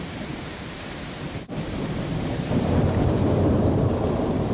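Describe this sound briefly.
Heavy thunderstorm rain hissing steadily.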